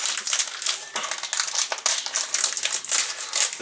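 Margarine sizzling in a frying pan, with quick irregular crackling pops.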